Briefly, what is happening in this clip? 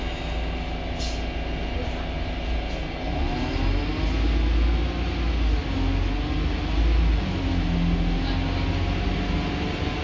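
Volvo B8RLE bus's diesel engine and drivetrain heard from inside the saloon over a steady low rumble.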